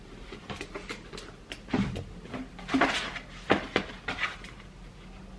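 Light handling noises: a scatter of soft knocks, taps and rustles as a flat pouch and an orange cardboard box are moved about, the strongest about one and a half and two and a half seconds in.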